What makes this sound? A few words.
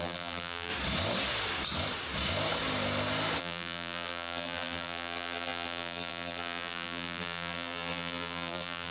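car engine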